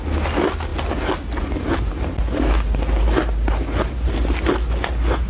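Fluffy frozen ice being chewed close to a clip-on microphone: a quick, irregular run of crisp crunches, over a steady low hum.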